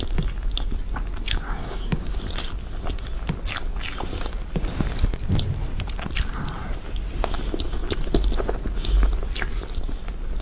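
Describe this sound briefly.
Close-miked eating of a cream-topped mousse cake: a spoon scooping the soft cake, and chewing with many irregular sharp clicks and smacks.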